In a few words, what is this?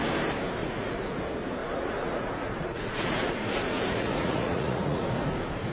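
water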